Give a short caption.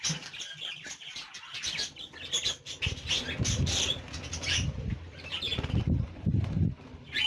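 A colony of budgerigars chattering and chirping continuously, many birds at once.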